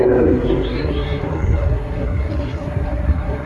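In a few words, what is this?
train horn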